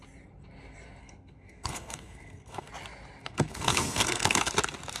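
Close handling noise: rustling and crackling that starts sporadically about two seconds in and turns dense and loud for the last second and a half.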